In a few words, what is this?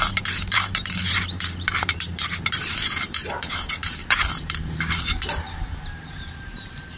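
spoon in mug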